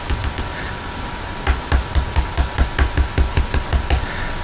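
A clear-mounted rubber stamp and a Memento ink pad tapped together over and over to ink the stamp: a run of quick light taps, about three or four a second, coming faster in the second half.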